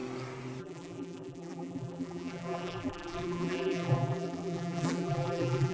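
A small aircraft's engine droning at a steady pitch that sags and then climbs again about halfway through.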